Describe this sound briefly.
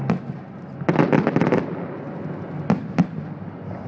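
Fireworks display.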